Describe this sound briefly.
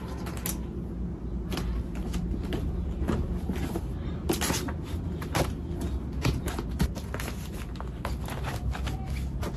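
Spiral-bound books and notebooks being picked up, stacked and set down on a desk: scattered light knocks, taps and paper rustles.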